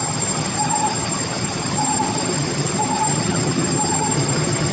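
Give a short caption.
Outdoor tree ambience: a hooting call repeated in a long series.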